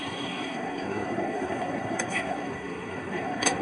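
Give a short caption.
A metal-spinning lathe runs with a steady hum while a wooden spinning tool presses a brass blank down over a wooden form.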